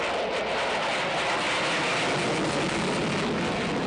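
F-22 Raptor's twin Pratt & Whitney F119 turbofans passing overhead at display power: a loud, steady rush of jet noise.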